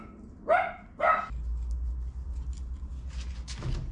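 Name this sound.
dog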